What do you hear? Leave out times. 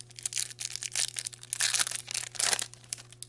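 Foil wrapper of a 2015 Topps Valor Football card pack being torn open and crinkled by hand.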